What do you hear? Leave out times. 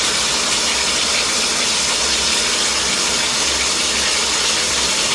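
Water from a bathtub spout running steadily into the tub, an even rush.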